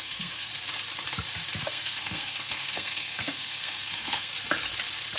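Silicone spatula scraping and tapping mashed carrot out of a plastic food-processor bowl into a glass bowl: short scrapes and knocks at irregular intervals over a steady high hiss.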